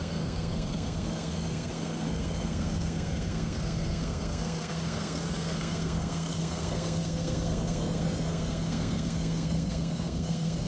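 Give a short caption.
Jet airliner's engines at takeoff thrust: a loud, steady roar as it rolls down the runway, lifts off and climbs away, with a steady low hum underneath.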